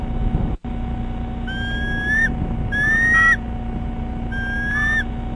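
Bald eagle calling: three high, thin whistled notes, each about half a second long and rising slightly at the end, over a steady faint electrical hum.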